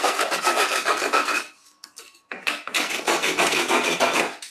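Folding hand saw cutting through a wooden plank with fast back-and-forth rasping strokes; it stops for about a second a little after a second in, then resumes.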